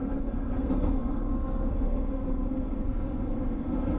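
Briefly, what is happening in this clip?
JR West 221 series electric train, a steady even hum heard from the cab.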